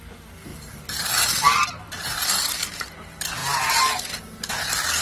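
Garden hose spray wand hissing onto a dry-poured concrete ramp in four bursts starting about half a second in, wetting the dry cement mix so the cream rises to the surface, while a hand float rubs gritty over the wet slab.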